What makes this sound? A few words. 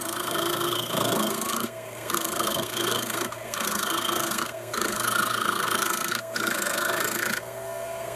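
lathe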